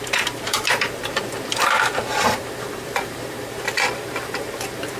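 Scattered clicks and light knocks as a printed circuit board and its ribbon-cable connectors are handled and the board is lifted out of its metal instrument chassis, with a louder cluster about two seconds in.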